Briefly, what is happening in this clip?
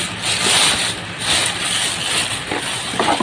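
Plastic wrapping rustling and crinkling, with the cardboard box scraping, as a flat-screen TV is worked out of its packaging.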